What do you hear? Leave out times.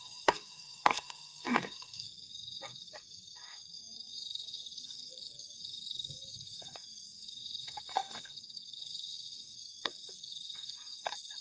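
Crickets chirring in a steady, pulsing chorus.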